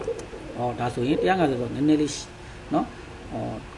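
A man speaking: ongoing narration with no other clear sound.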